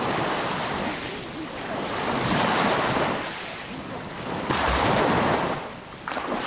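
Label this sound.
waves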